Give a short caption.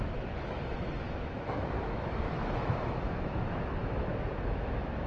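Sea waves washing against a rocky shore.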